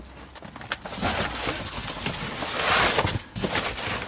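A large cardboard box being carried and set down: scattered knocks and scuffs of the cardboard, with a swell of rustling about three seconds in.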